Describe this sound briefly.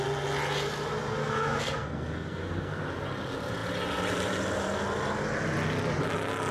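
Race car engines at high revs passing on a circuit.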